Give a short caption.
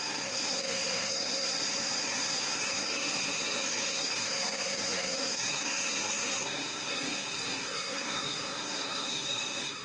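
JCB backhoe loader running steadily while its backhoe arm works mud, a constant whine that wavers a little in pitch as the load changes.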